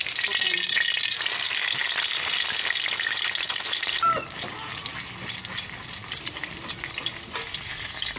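Egg frying in hot oil in a wok, a crackling sizzle with a metal spatula working in the pan. The sizzle is loud for about five seconds, then drops to a quieter sizzle.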